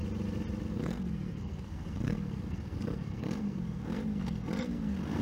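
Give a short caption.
Small-displacement supersport race motorcycle engine, heard from on the bike.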